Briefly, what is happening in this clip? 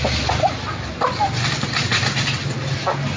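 Ayam kampung (Indonesian village chickens), roosters and a hen, giving short scattered clucks while foraging, mixed with sharp clicks and rustles.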